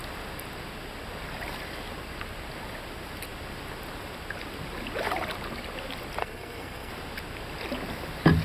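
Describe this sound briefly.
Wooden canoe paddle working in calm water: quiet strokes and drips over a faint hush.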